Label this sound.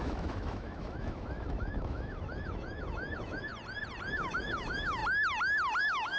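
siren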